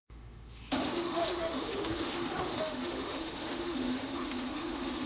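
Stream of water from a garden hose spraying against a glass door: a steady splashing hiss that starts about half a second in.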